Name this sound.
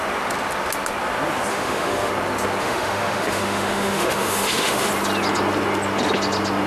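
machine hum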